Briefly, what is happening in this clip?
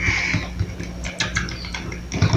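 A bare hand squishing and mashing a wet mixture of raw egg, tomato and crushed chips in a bowl: irregular wet squelches with small crackles.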